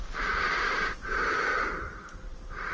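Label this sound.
breathing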